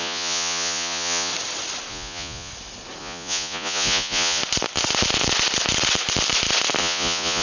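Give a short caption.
Crackling-cord ground fireworks burning.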